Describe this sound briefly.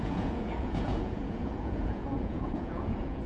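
Nankai electric train pulling out of the station: the traction-motor whine rises steadily in pitch as it accelerates, over a low rumble of wheels on the rails.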